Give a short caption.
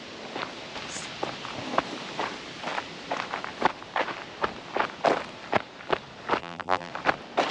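Volkswagen New Beetle heard from inside the cabin, rolling slowly over a dirt and gravel track with the engine running and tyres crackling on stones.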